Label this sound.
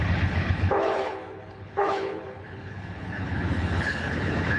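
passenger train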